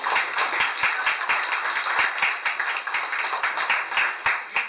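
Small audience applauding, with one pair of hands clapping close and louder than the rest; the applause stops near the end.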